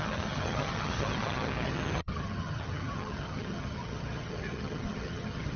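Outdoor street noise: a crowd of people talking over a steady traffic rumble. The sound cuts out abruptly for an instant about two seconds in.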